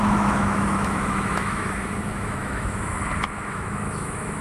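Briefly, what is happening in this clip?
Steady road traffic noise from passing cars.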